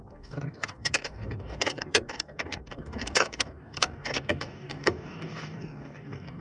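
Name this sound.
wrench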